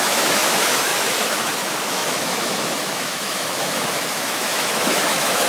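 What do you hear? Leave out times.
Small Gulf of Mexico waves breaking and washing up on a sandy beach.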